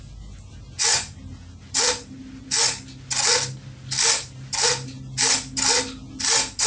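Small electric drive motor and gears of an RC car whirring in about a dozen short bursts, the raised wheels spinning up and stopping again each time, starting about half a second in.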